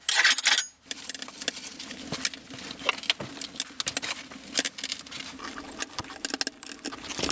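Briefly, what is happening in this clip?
Many small knocks, clinks and rustles of things being handled by hand.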